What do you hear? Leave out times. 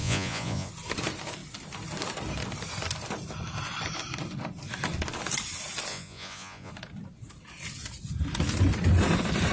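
Rustling and crackling handling noise with scattered sharp clicks, from a microphone rubbing against whatever is covering the camera.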